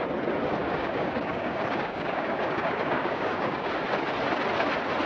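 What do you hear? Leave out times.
Steady rush of wind buffeting the action camera's microphone, mixed with the roar of the kick scooter's wheels on asphalt, during a fast downhill run of about 76 km/h.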